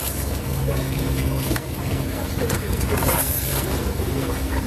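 Low, steady drone of a boat engine running, with wind noise on the microphone and a few light clicks.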